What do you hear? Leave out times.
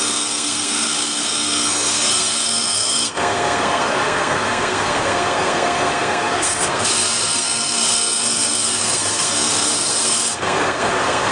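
Homemade beading tool, a high-speed-steel bar with ground slots, cutting beads into a spinning wooden box on a running lathe: a loud, steady scrape over the lathe's hum.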